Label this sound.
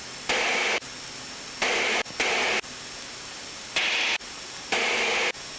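aircraft intercom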